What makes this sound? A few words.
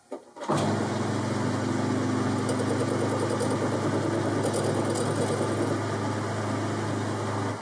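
lathe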